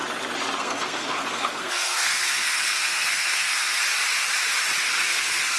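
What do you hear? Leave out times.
Workshop power tools running on steel parts.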